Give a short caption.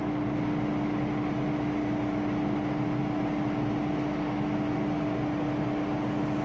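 MTR Island Line M-Train running underground, with steady rail and running noise and a constant humming tone from the traction equipment.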